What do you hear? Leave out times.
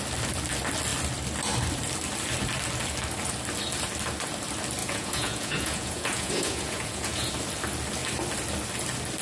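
Food frying in hot oil in a cooking pan, sizzling steadily.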